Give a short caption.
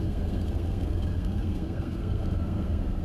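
Steady road and wind noise inside a car driving at freeway speed in rain and strong wind: a loud low rumble of tyres and wind buffeting.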